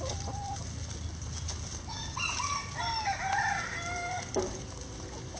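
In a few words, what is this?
chicken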